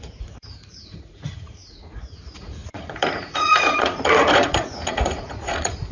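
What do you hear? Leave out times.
Hand tools working on an old cast-iron milling machine.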